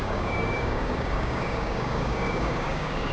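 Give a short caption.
Street traffic: a steady low rumble of buses and trucks, with a faint high beep repeating through it.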